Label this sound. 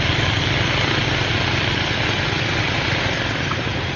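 vehicle engine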